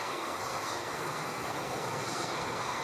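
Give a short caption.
Boeing 737-800 freighter's jet engines running loud and steady at close range on a wet runway.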